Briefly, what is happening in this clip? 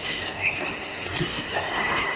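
A long iron digging bar jabbed into the soil to make a fence-post hole, striking the ground with about a dozen sharp knocks at uneven intervals.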